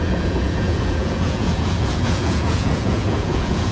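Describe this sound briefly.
Freight cars (tank cars and covered hoppers) rolling past close by. Their steel wheels and trucks make a steady, fairly loud noise on the rails.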